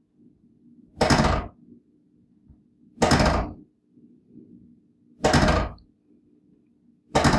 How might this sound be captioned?
Office chair lever on adjustable chair
Chair, Lever, Office